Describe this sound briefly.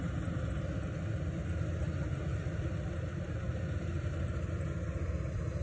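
Kubota crawler combine harvester's diesel engine and threshing machinery running steadily at working speed.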